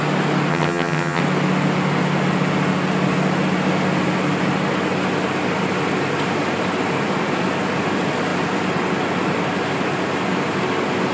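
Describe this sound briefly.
Wood pellet production line machinery running: a loud, steady rushing noise with a low hum under it.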